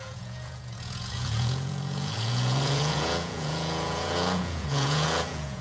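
Rock crawler buggy's engine revving in two rising surges while it claws up a steep rock ledge, the second and loudest about five seconds in, with a tyre spinning on the rock and throwing dirt.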